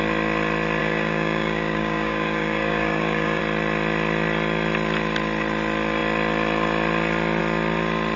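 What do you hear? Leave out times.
Tracked ATV's engine running at a steady, nearly constant pitch while the quad rides over snow.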